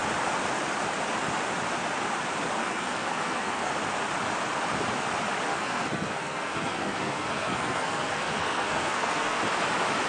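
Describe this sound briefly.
Small woodland brook flowing: a steady rushing of water.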